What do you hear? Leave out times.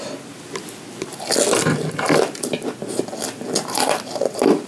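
Close-miked chewing of a crunchy deep-fried snack: irregular wet mouth clicks and crunches.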